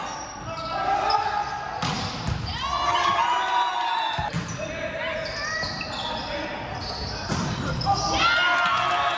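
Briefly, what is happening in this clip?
Indoor volleyball play: players' voices calling and shouting, with the sharp smacks of the ball being hit and striking the floor, echoing in a large gym.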